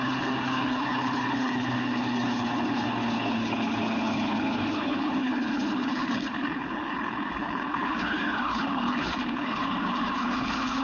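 Yamaha FZ6 600cc inline-four motorcycle engine running at a steady pitch, then easing off about halfway through as the throttle is closed and the bike slows, with a brief rise and fall in pitch a little later. A steady rush of wind noise sits over it.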